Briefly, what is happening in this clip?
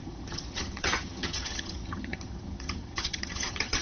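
Plastic shrink wrap on a CD jewel case crinkling and crackling as a knife point slits it, with a few sharp clicks scattered through.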